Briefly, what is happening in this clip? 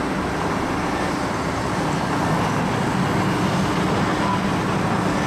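Takeuchi TB2150R compact excavator's diesel engine running steadily as it digs and dumps soil.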